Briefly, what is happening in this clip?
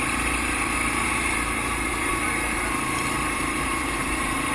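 ATV engine running steadily as it climbs a rough hillside trail.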